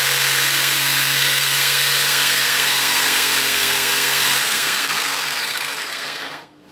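TACKlife TJS02A barrel-grip jigsaw running and cutting through a pine board, a steady blade-and-motor noise that fades and stops about a second before the end.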